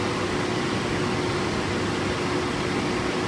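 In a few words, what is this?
animal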